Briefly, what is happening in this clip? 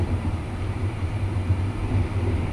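Passenger train running along the track, heard from on board.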